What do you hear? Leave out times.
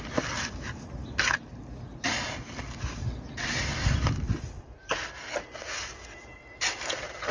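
A shovel digging into dry, gravelly soil: repeated irregular scrapes and scoops of grit and stones.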